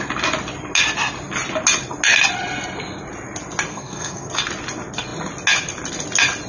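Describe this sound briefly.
Cashews and raisins frying in hot ghee in a small metal pan and stirred with a metal spoon.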